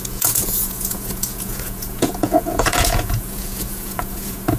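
A few scattered light clicks and knocks as the Apple HomePod mini's power cable and plug are handled and plugged in, over a steady low hum.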